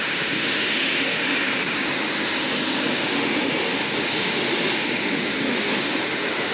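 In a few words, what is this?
turboprop aircraft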